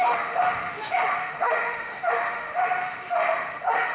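A border collie barking over and over in excitement as he runs, about two sharp barks a second.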